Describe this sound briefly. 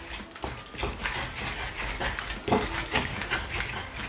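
Wooden pestle (tapoli) mashing and grinding tomatoes, onion and pepper in an earthenware grinding bowl (asanka): irregular rubbing and scraping with many small knocks of wood against clay.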